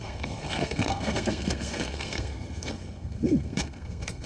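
Nylon backpack fabric and webbing rustling as the pack is handled. Near the end come a few short sharp clicks as a plastic compression-strap buckle is worked.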